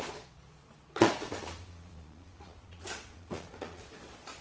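A handful of short knocks and clatters from brake parts and tools being handled, the loudest about a second in.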